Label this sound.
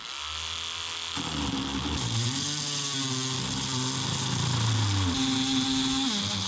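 rotary tool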